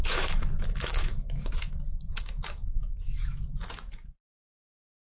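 Foil wrapper of a Panini Contenders Football trading card pack being torn open and crumpled by hand: a run of sharp crinkling crackles that cuts off suddenly about four seconds in.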